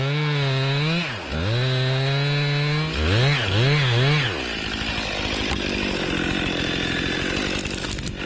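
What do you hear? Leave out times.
Stihl chainsaw cutting through a tree trunk, its engine running at high revs and rising and falling repeatedly with the throttle.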